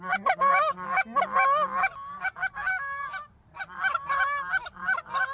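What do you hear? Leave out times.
Geese honking.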